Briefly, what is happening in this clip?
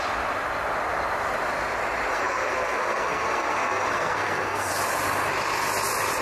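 A Boeing 757's two Rolls-Royce RB211-535E4 turbofans at takeoff power as the jet climbs away after liftoff: a steady jet roar.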